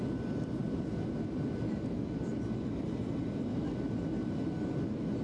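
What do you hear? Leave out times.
Steady cabin drone of a Boeing 737-700 on descent, heard from a window seat beside the wing: the low rush of airflow and the CFM56-7 turbofan blend into an unchanging roar with a faint thin whine held above it.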